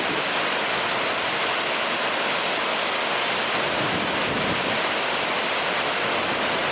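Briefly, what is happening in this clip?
The Great Falls of the Potomac River: whitewater rushing over rock ledges and drops, a steady, unbroken rushing noise.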